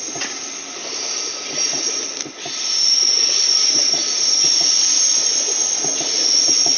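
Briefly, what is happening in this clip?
A train running past on the rails, with a high-pitched squeal in several tones over a fast clatter of wheels.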